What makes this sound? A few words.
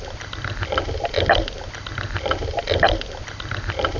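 water splashing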